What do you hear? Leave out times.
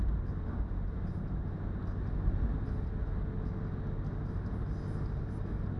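Mazda MX-5's four-cylinder engine running at a steady cruise with tyre and road noise, heard from inside the car as a steady low drone.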